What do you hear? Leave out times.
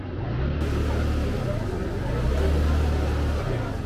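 Busy pedestrian street ambience: the voices of passers-by under a general outdoor hubbub.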